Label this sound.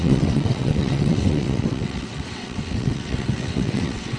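engine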